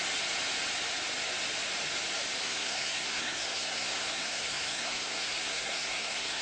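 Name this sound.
steam locomotive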